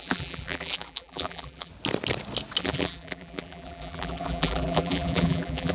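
Handling noise from a phone held against clothing: irregular crackling rustles and sharp clicks as the fabric rubs and knocks on the microphone.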